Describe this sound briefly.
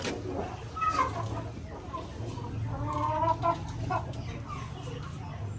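Shamo gamefowl clucking, short pitched calls scattered through.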